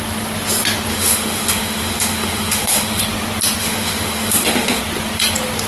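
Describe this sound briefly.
A person eating with their fingers: scattered short wet smacks and clicks of chewing and of picking food from the plates, with a steady low hum underneath.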